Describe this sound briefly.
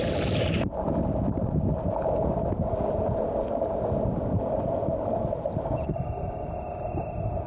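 Sea water sloshing and splashing around a camera held at the surface as swimmers in wetsuits swim front crawl alongside, their arm strokes splashing; the sound is muffled, and the treble drops out abruptly at a couple of points.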